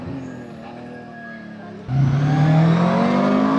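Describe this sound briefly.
Historic rally cars driven hard on a special stage: engines revving high and dropping back through gear changes. The sound comes in several short passages that cut abruptly from one car to the next.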